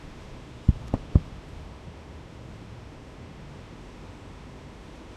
Soundscapes > Urban
traffic hum on a wet and rainy crossing B
Traffic hum at a crossroad night, with wet asphalt and some rain. The wet floor adds noise to the soundscape. Recorded with Zoom H2.